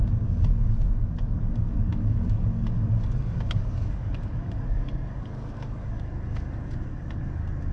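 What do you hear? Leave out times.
A 2022 Mazda3 with a 2.0-litre SKYACTIV-G four-cylinder driving on a street: a steady low rumble of engine and road noise.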